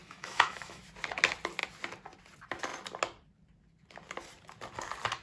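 Plastic tool pouch crinkling as hands open it and rummage inside, in irregular crackles and small clicks, with a short pause about three and a half seconds in.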